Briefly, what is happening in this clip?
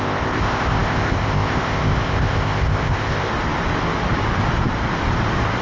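Kintetsu 1021 series electric train standing at the platform: a steady hum and hiss from its onboard equipment, with a low hum that comes and goes and a few brief knocks.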